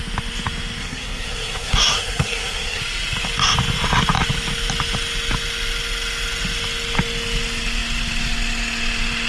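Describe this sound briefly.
CAT 259D compact track loader's Cat C3.3B diesel engine idling with a steady hum.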